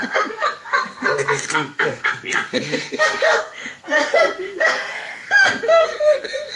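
Hearty laughter in short, quickly repeated bursts, with a louder, high-pitched laugh about five and a half seconds in.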